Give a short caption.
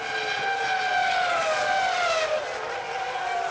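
Formula One cars' 2.4-litre V8 engines at very high revs going by, several sounding at once, each pitch sliding down again and again.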